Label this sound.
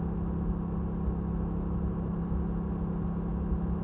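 motorcycle engine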